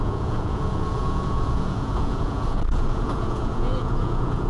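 Mercedes-Benz Citaro G C2 articulated city bus's diesel engine idling steadily at the rear of the stationary bus. A single sharp knock comes just before three seconds in.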